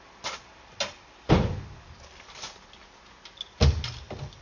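Knocks and two loud bangs with a low boom on the metal body of a small park-railway brake wagon, as a man climbs out of it and handles its hinged side door.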